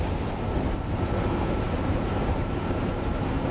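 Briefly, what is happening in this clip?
Berlin U-Bahn F87 train running at speed, heard from inside the car.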